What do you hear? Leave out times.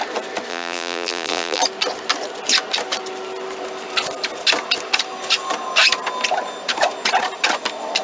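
Handheld squeegee blade dragged across a wet car body and glass, squeaking and clicking in quick irregular strokes.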